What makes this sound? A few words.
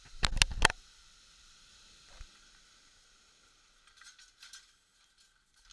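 rain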